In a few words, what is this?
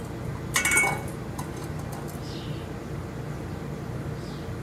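food bowl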